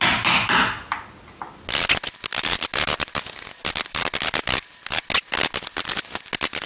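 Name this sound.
hammer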